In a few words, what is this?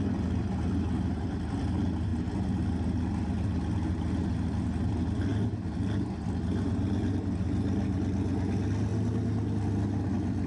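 car engine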